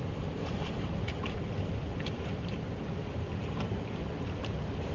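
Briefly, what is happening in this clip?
Shallow rocky stream running steadily, with a German Shepherd puppy pawing at the water: irregular small splashes.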